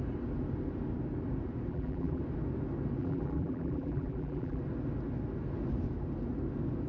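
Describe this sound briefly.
Steady low road and engine rumble inside a moving car's cabin.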